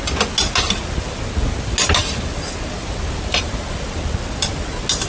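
Metal tongs clicking against a stainless steel pot while cooked instant noodles are tossed and mixed: scattered light clicks, a quick cluster in the first second and a pair about two seconds in.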